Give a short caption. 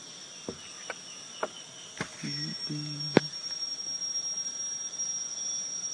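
Steady high-pitched drone of rainforest insects.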